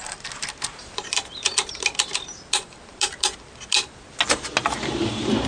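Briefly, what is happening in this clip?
Scattered clicks, ticks and light metal clatter of parts and hand tools being handled and fitted during reassembly, with a couple of short scraping, rustling passages.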